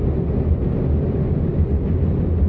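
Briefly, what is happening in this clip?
Airbus A330 cockpit on the landing rollout: a loud, steady low rumble of the engines and the airliner rolling down the runway.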